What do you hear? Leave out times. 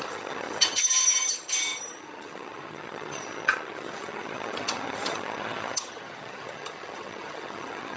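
Metal tools and bicycle parts knocking and clinking as a mountain bike's front wheel and disc brake caliper are fitted with a screwdriver, over a steady background hiss.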